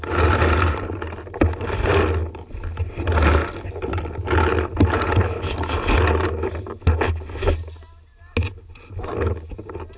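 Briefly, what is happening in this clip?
Rough handling, rustling and rumble from a camera mounted on a game gun as the player moves.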